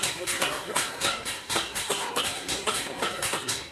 Stereo Recording of the "place seffarine" wich has been the production side of coppersmiths for hundreds of years and they are still there today.
Fès-Meknès ⴼⴰⵙ-ⵎⴽⵏⴰⵙ فاس-مكناس, Maroc, 18 February 2017